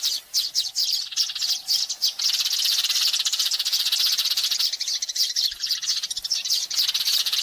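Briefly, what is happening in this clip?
A flock of Eurasian tree sparrows chirping and chattering densely: a sparrow lure-call recording.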